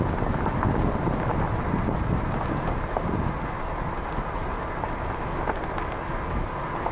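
Vehicle driving slowly along a gravel road: steady low road rumble with wind buffeting the microphone, and scattered small clicks and crackles from the tyres on the gravel.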